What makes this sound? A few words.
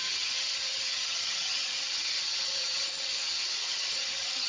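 rotary tool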